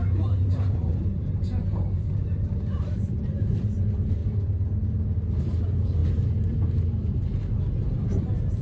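Bus engine and drivetrain heard from inside the passenger cabin: a steady low drone as the bus drives along, with road noise.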